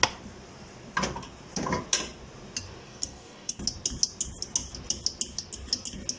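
Wire whisk clicking and scraping against the sides and bottom of a stainless steel pot as thickening custard is stirred continuously to keep lumps from forming. The clicks are scattered at first, then come quickly, several a second, from about three and a half seconds in.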